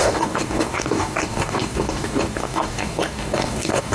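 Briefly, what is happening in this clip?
A person eating wide noodles and braised chicken.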